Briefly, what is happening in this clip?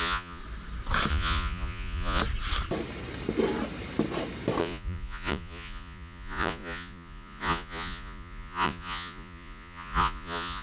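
Kitchen knife chopping bell peppers on a plastic cutting board.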